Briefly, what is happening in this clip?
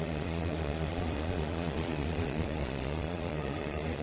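Intermodal freight train's container flat wagons rolling past at a steady speed: a continuous heavy rumble and rattle of wheels on rail, with a faint high whine.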